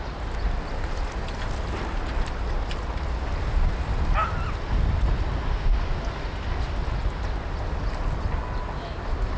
Las Palmas, Gran Canaria, morning soundscape